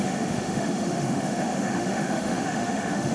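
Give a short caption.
Medical helicopter running on the ground: a steady engine and rotor drone with faint high, steady whining tones over it.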